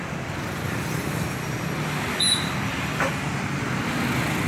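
Steady low engine drone with a fast, even pulse, and a short high beep about two and a half seconds in.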